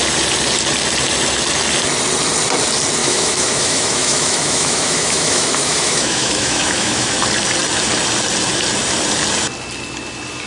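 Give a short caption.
Water boiling steadily in a saucepan with asparagus spears blanching in it, with a few sharp clicks of wooden chopsticks against the pot.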